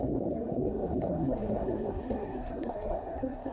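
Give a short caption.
Muffled bubbling and churning of river water heard through a camera held underwater.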